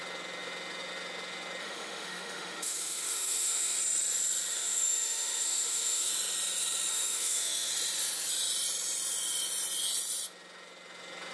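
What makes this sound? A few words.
bench grinder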